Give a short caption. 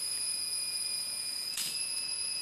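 Steady high-pitched drone of cicadas in dry forest.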